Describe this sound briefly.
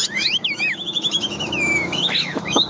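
Chinese hwamei singing a long, unbroken run of loud whistled phrases that glide up and down in pitch.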